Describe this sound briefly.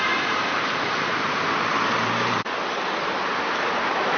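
City road traffic: cars driving past with a steady hiss of tyres and engines.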